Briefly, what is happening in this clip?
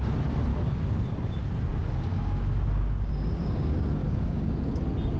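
Steady low rumbling outdoor background noise.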